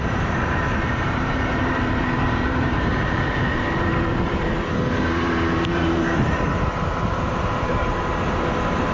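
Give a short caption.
Tiller-steered outboard motor running steadily as the skiff moves across the water, a steady engine hum.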